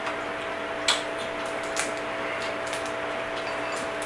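A few soft, sharp clicks and cracks of crab-leg shell being broken and picked apart by hand, the clearest about a second in and again about two seconds in, over a steady low room hum.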